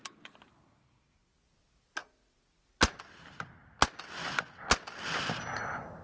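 Suppressed shots from an 8-inch 5.56 AR pistol fitted with a SureFire SOCOM RC2 suppressor: a faint crack a little past one and a half seconds in, then four sharp shots about a second apart, with a hiss running between the last ones.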